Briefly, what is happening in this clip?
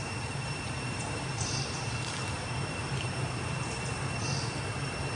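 Insects, crickets or the like, droning steadily on a high even pitch.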